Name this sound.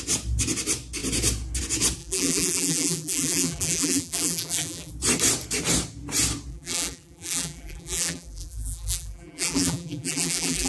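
nail file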